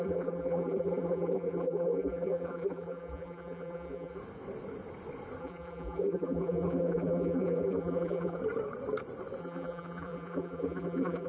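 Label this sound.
scuba bubbles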